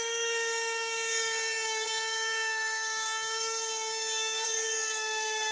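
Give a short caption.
Handheld trim router running with a steady whine as it cuts a groove along a wooden door panel.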